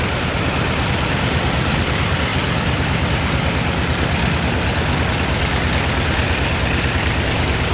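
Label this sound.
aircraft engine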